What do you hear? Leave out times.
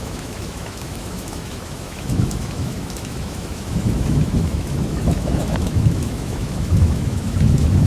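Thunderstorm: steady rain with thunder.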